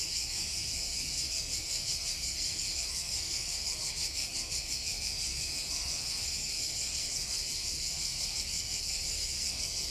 Jelsa, Hrvatska - Graveyard soundscape
Sounds of crickets, distant boat engines and people on the distatn beach. Sounds recordend on the graveyard with Zoom h4n.
9 August 2014, 13:55